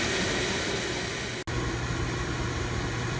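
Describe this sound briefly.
Oil burner running.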